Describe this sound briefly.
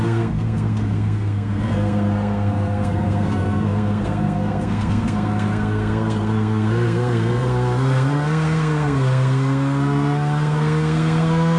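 Race car engine heard from inside its cabin under hard driving. The revs fall and climb several times as it slows for bends and accelerates out of them, with a brief blip of revs shortly before the last climb.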